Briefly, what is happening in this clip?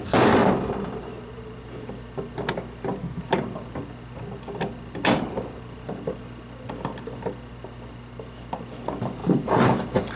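Irregular clicks, clinks and knocks of metal parts being handled as a Hydro-Gear hydraulic pump's piston cylinder block is worked onto its splined shaft and the aluminium housing is turned over on a metal bench. Several louder knocks stand out.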